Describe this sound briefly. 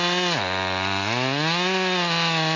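Husqvarna two-stroke chainsaw running near full throttle while cutting firewood, its steady high note sagging and wavering under load.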